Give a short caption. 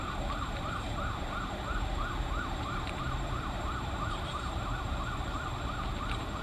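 Police car siren sounding continuously in a rapid rising-and-falling warble over the noise of traffic.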